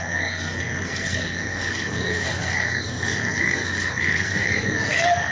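Night chorus of frogs and insects: a steady high-pitched trill that pulses slightly and keeps going.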